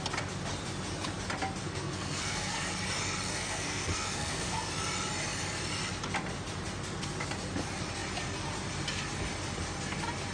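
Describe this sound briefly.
Automatic melamine crockery grinding machine running, its motors humming steadily while an abrasive sanding drum grinds the edge of a melamine plate.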